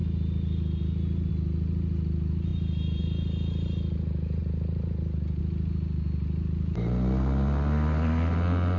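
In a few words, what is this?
motorcycle exhaust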